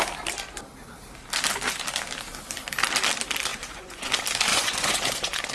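Clear plastic packaging bag around a PVC figure and its base crinkling as hands handle it. The bag gives a loud rustle at the very start, goes briefly quiet about half a second in, then crinkles steadily.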